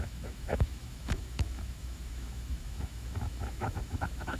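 Light taps and clicks of a stylus on a tablet's glass screen while drawing, a few sharp ones among fainter ticks, over a low steady room hum.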